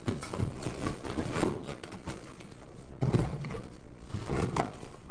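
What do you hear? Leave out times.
A flat cardboard box being handled and opened on a table: irregular scraping, rustling and tapping of the cardboard flaps.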